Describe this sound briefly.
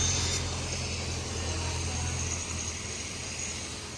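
Steady machine hum with a hiss in a metal fabrication shop.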